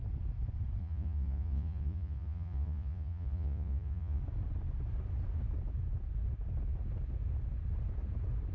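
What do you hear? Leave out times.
Wind buffeting the microphone at the open window of a moving vehicle: a loud, steady low rumble.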